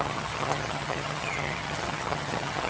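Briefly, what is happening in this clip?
Steady rain falling, an even hiss of drops without a break. A few short, high chirps that drop in pitch come through now and then in the first part.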